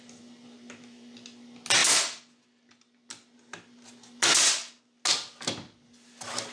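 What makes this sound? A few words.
nail gun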